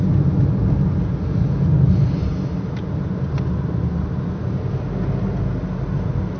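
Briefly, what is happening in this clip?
Road noise inside a moving car's cabin.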